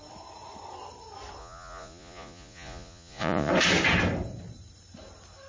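A loud clattering bang about three seconds in, dying away over about a second.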